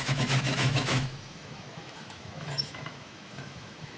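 A roll of toilet paper being grated on a stainless-steel box grater: quick rasping strokes, about five a second, that stop abruptly about a second in. Near silence follows.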